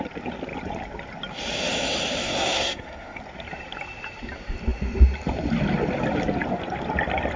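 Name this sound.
scuba regulator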